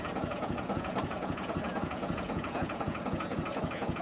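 Vintage tractor engine idling with an even, rapid beat.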